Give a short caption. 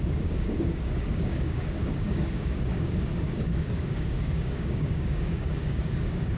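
Cabin running noise of a Taiwan Railways EMU900 electric multiple unit at speed: a steady low rumble of wheels on rail.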